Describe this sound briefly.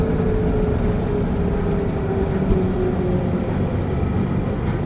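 Mitsubishi Crystal Mover rubber-tyred people mover running on its concrete guideway, heard from inside the car: a steady tyre rumble and low hum.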